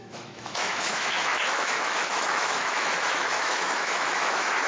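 Congregation applauding after a choir has sung: the last sung chord fades, the clapping comes in within the first second and then holds steady and full.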